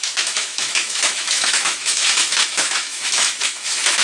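Hail pounding down: a dense, irregular clatter of hailstones striking hard surfaces.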